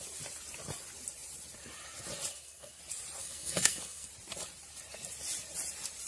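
Two Komodo dragons feeding on a deer carcass: irregular tearing, scuffling and knocking as they pull it apart over dry leaf litter. There is a sharp knock about half a second in and a louder one about three and a half seconds in.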